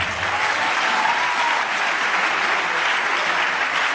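A church congregation applauding in acclamation of the Lord: dense, steady clapping from many hands.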